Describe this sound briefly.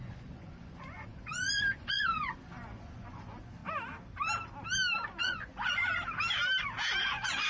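Newborn mastador puppies whimpering and squealing in many short, high-pitched cries.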